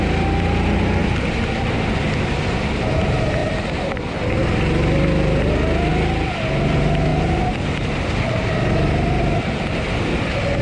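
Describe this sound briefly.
Honda GX270 single-cylinder four-stroke engine of a Sodi SR4 kart heard from the driver's seat, revving up out of each corner and dropping back when the driver lifts, over and over through the lap.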